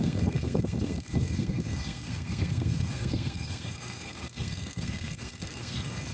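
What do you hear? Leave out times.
Stick (shielded metal arc) welding: the electrode arc crackles steadily as the rod burns, over a low, wavering rumble.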